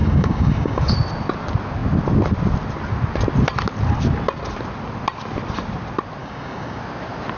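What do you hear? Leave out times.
Tennis ball being struck by a racket and bouncing on a hard court.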